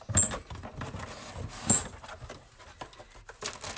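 Unpacking a flower delivery by hand: the cardboard box and the plastic-sleeved bouquet rustle, with two sharp clinks about a second and a half apart.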